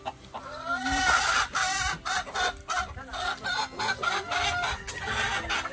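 Chickens clucking and squawking loudly, starting about a second in.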